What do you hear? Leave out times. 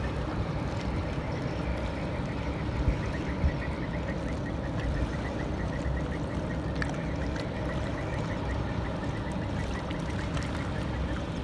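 Steady low drone of boat engines on the river over a bed of water noise.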